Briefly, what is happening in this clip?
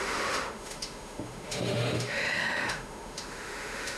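A person blowing by mouth onto wet poured acrylic paint to push it out into a bloom.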